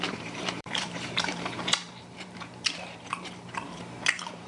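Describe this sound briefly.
Two people eating: chewing, with chopsticks clicking and tapping against ceramic bowls and plates.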